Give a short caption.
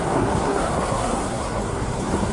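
Small sea waves washing up on a sandy beach, with wind rumbling on the microphone.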